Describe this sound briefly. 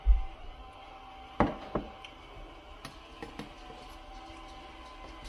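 Scattered knocks and clinks of kitchenware being handled: a plate set down on the counter and a serving spoon knocking in a speckled enamelware roasting pan.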